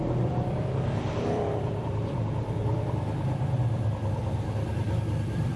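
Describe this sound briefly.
Modified sports car's engine running loud with a deep, steady rumble as the car drives slowly by.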